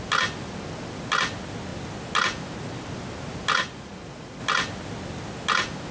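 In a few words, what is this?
clicks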